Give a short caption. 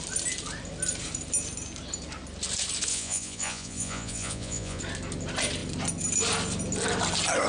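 Several dogs playing rough, with short yips and scuffling.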